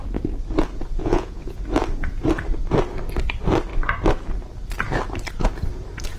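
Shaved ice dusted with matcha and milk powder being bitten and chewed close to a clip-on microphone: a steady run of sharp, icy crunches, two or three a second.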